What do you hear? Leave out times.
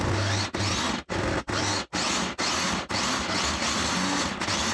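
Geepas electric mini chopper's motor and blades grinding ginger and garlic in oil into paste.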